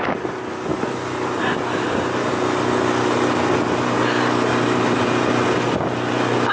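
Motorboat engine running steadily under way, with wind and rushing water, growing gradually louder. A voice cuts in near the end.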